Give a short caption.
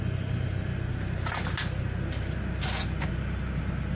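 Rice-milling machinery running with a steady low drone and a few sharp clicks scattered through it.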